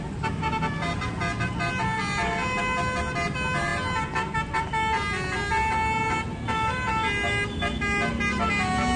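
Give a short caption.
Tour bus's Basuri telolet horn playing a tune.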